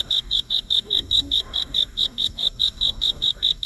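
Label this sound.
cricket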